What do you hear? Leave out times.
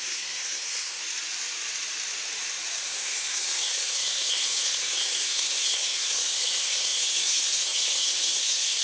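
Model Keikyu 2100 series train running on the layout's track.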